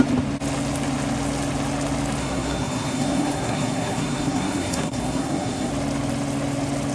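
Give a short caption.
Spatula stirring pork and squash in a stainless-steel pan, with scattered clinks and scrapes of utensil and glass lid against the pan, in small clusters, over a steady low hum.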